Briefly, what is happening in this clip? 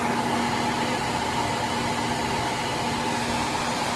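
Siemens iQ700 front-loading washing machine on its final spin at 1200 rpm: a steady hum with several held tones.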